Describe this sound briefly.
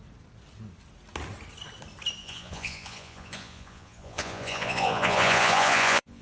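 Table tennis rallies: the ball clicking off paddles and table, with short high squeaks of shoes on the court floor.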